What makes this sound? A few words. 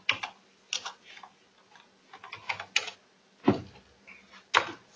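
keyboard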